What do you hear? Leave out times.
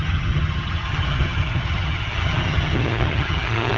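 Renault 651 tractor's diesel engine running as it tows a field roller, coming closer and growing louder.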